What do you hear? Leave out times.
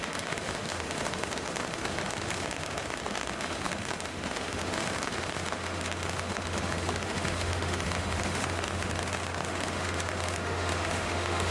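Heavy rain hissing steadily over the rumble of an Airbus A380's four jet engines.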